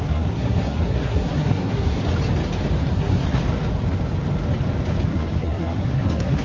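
Steady low rumble of a moving vehicle, unchanging throughout, with a few faint ticks over it.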